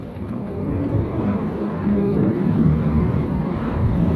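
A motor running with a low hum, growing steadily louder.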